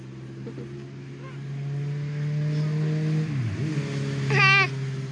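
An engine running steadily, getting louder and briefly dipping in pitch and recovering a little past halfway. Near the end a short, high, wavering squeal cuts across it and is the loudest sound.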